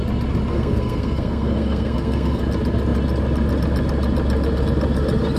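Komatsu crawler bulldozer's diesel engine running steadily while the dozer pushes wet mud, with a rapid light clicking over it, most likely from the steel tracks.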